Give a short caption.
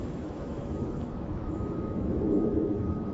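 Steady low drone of distant engines that swells and fades slightly.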